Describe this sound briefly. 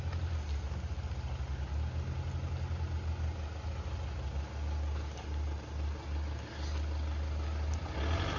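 A 4x4's engine running at low revs with a steady low drone as it crawls over a rocky, rutted track.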